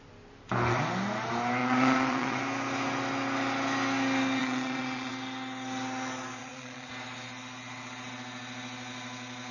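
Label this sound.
rotary tool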